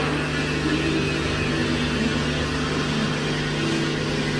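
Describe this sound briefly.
A steady low machine hum with one strong constant tone.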